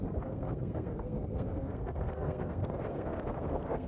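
Wind buffeting the microphone: a loud, steady low rushing noise with no break.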